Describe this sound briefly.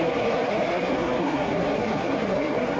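Metro train pulling out of the station platform.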